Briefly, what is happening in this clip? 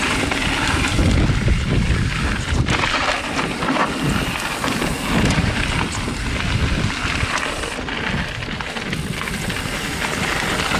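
Wind noise on a mountain bike's handlebar camera microphone, mixed with the bike's tyres rolling over dirt and loose gravel, its loudness swelling and dipping unevenly over the rough trail.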